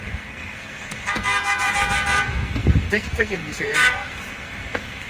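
A car horn sounds once, held for about a second, starting about a second in, over the hum of the car driving. Brief voices follow just after it.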